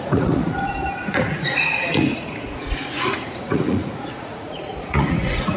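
Hand-cranked paper cutting machine being turned: its chain-and-sprocket drive and Geneva wheel mechanism give a series of irregular metallic knocks and clinks, roughly a second apart.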